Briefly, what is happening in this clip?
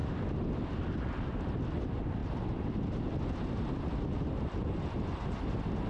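Steady rumble of a car driving along the road: tyre and wind noise, even throughout.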